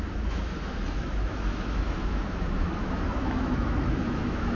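Street traffic noise: a steady low rumble of cars passing on a city road, with a faint hum from a passing vehicle about midway.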